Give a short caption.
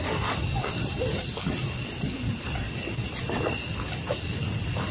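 Night insects, crickets chirring steadily in several high-pitched bands, with faint scuffs and knocks of footsteps underneath.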